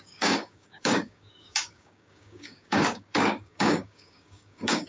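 Sharp knocks on hard plastic, about seven at irregular intervals with three in quick succession in the middle, as the roll-bar frame of a children's electric ride-on jeep is knocked down into its mounts during assembly.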